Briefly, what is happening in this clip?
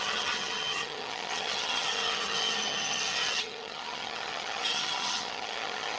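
Table-mounted circular saw running and cutting through the ends of bamboo slats on a cage panel, the motor's steady tone sagging slightly as the blade works through the bamboo, in several passes with short breaks.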